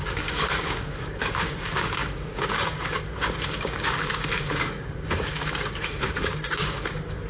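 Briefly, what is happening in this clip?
Aluminium foil crinkling and rustling in irregular bursts as it is pressed and folded over the top of an ice-cream container, over a steady low hum.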